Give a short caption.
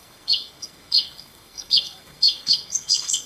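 Finch fledglings chirping at the nest.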